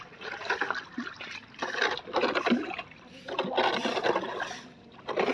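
Muddy water sloshing and splashing in a shallow roadside drainage ditch as a bamboo pole is worked through it to clear the channel, in about four bursts with short pauses between.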